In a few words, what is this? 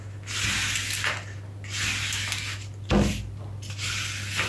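hand rubbing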